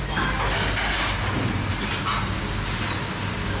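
Restaurant background sound: a low steady hum with voices murmuring in the background and a few light clicks of utensils near the start.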